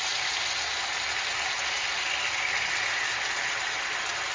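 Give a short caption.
Apple cider poured into a hot frying pan of sautéed mushrooms, sizzling steadily as the liquid bubbles and starts to reduce.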